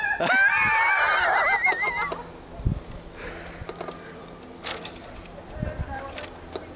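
A burst of high-pitched laughter from onlookers for about two and a half seconds, then quieter outdoor background with a few faint knocks.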